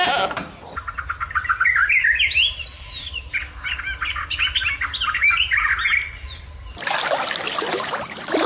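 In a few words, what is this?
animals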